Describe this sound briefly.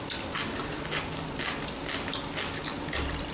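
A person chewing fresh cucumber close to the microphone: irregular small wet mouth clicks and crunches.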